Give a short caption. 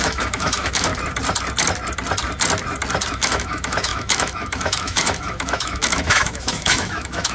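Nelson stationary gas engine running with a rapid, irregular mechanical clicking and clatter over a steady low hum.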